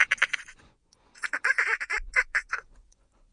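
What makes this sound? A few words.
dolphin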